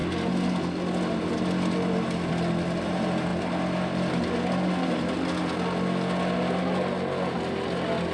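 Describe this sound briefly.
Homemade chopper-grinder machine running with a steady hum, chopping dry grass stalks that are fed by hand into its round metal housing.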